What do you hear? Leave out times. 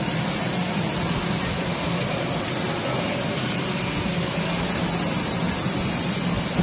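ABS plastic pelletizing line running: a steady machine hum under a constant hiss, with no pauses or knocks.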